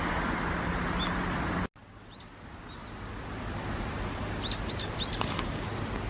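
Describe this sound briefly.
Thin, high calls of small birds, faint and scattered.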